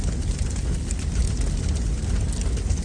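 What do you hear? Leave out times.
Fire burning in a fireplace: a steady low rumble of flame with a few sharp crackling pops, two of them clearer than the rest.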